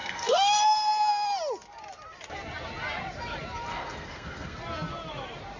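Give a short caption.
Crowd of spectators at a football game shouting and talking over one another.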